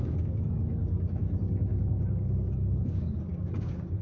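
Bus engine and road noise heard from inside the moving bus: a steady low drone whose deepest rumble eases about three seconds in.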